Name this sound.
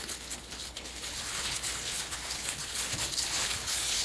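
food handling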